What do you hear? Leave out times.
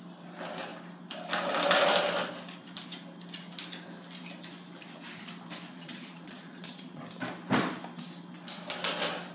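Small homemade robot's two DC gear motors, salvaged from printers, running in short spurts as it drives and turns, with scattered clicks over a steady low hum.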